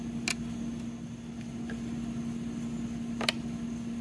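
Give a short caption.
Light clicks and knocks of hard plastic statue parts being handled and fitted into place.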